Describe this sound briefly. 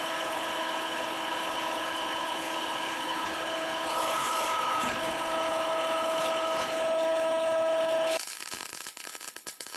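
A press's motor hums steadily, a whine of several fixed tones.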